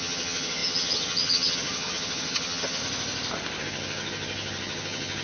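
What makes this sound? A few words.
birds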